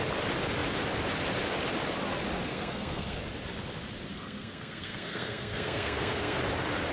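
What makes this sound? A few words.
water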